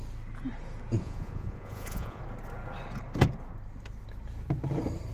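Steady low hum of a Chevrolet car heard from inside the cabin, with a few short knocks, the loudest about three seconds in.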